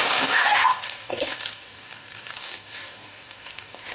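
Crinkling plastic snack packaging as a snack bag and the small wrapped prize from inside it are handled. The crackle is loudest in the first second, then fades to a few faint rustles.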